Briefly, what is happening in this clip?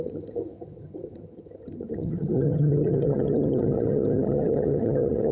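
Scuba diver breathing through a regulator underwater.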